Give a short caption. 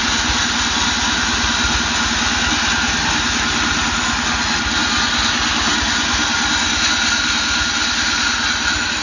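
Band sawmill running steadily while a mahogany log is fed through the blade, the saw's drive giving a fast, even low pulsing under the noise of the cut.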